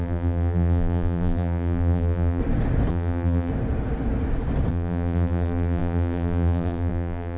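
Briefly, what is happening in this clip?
Scania DC9-29 five-cylinder diesel engine of a Scania K280UD double-deck bus running hard under load, climbing a slope, heard from inside the passenger cabin as a steady low drone mixed with road and body noise.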